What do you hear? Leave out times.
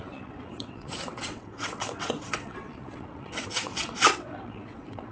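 Close-miked mouth sounds of eating fried river snails: wet sucking slurps and smacks as the meat is drawn from the shells, coming in short clusters.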